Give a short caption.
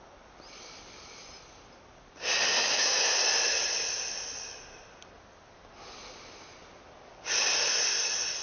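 A woman's breathing in three cycles: a quiet inhale.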